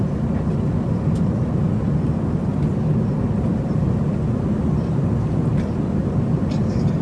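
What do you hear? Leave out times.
Steady cabin noise of an Airbus A350-900 airliner in flight: a low, even rumble of engines and airflow.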